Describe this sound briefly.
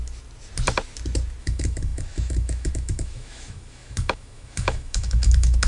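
Typing on a computer keyboard: irregular runs of key clicks with short pauses between them as a line of code is entered and edited.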